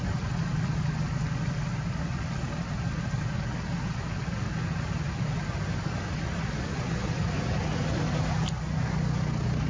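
Steady low engine hum, like a motor idling, with one sharp click about eight and a half seconds in; the hum grows louder and rougher near the end.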